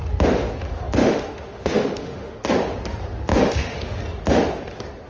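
Fireworks going off in a steady series, a sharp bang roughly every second, six or seven in all, each trailing away in an echoing rumble.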